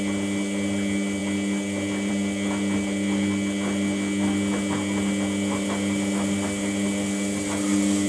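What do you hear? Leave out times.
Samsung WF80 washing machine's drain pump running with a steady hum while the drum turns.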